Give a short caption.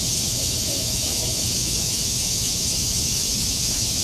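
Cicadas calling in chorus: a steady, high-pitched buzz that holds without a break.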